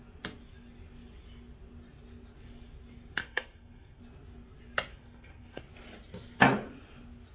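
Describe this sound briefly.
Scissors snipping a glitter ribbon.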